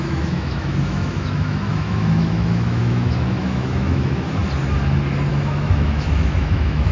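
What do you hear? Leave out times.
Street traffic.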